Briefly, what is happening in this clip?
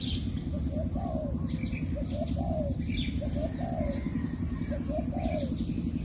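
Dove cooing.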